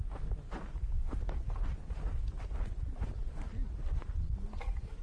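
Footsteps of someone walking through grass: irregular soft steps, about two or three a second, over a low rumble of handling or wind on the microphone.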